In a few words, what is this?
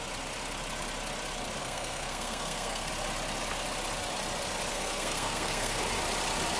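car engine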